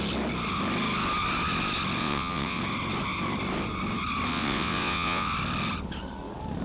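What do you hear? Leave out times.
Motorcycle burnout: the rear tyre spins against the pavement with a steady squeal over the engine held at high revs.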